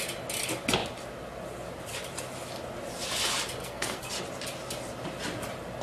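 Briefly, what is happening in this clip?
BMX bike being ridden for flatland tricks: short scuffs of the tyres on the floor and a few sharp knocks from the bike.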